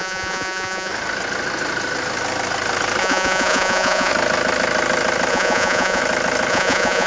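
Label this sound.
diesel engine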